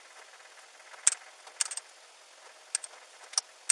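A handful of short, sharp clicks and light rattles, about five in all, coming at uneven gaps from about a second in until the end, over a steady hiss.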